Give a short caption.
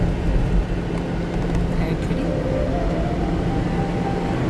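Steady low rumble of a car's tyres and engine heard from inside the cabin, driving on wet, slushy pavement.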